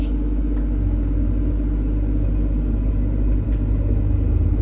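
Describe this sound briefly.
Interior of a Queensland Rail EMU electric train: a steady hum and rumble.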